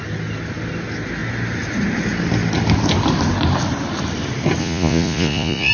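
A car drives over the railway level crossing, with a few footsteps of people crossing. About five seconds in, the crossing's warning alarm starts: a repeating pitched tone about twice a second, sounding as the amber road light comes on.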